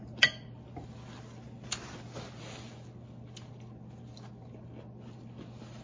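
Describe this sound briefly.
A person eating quietly: soft chewing.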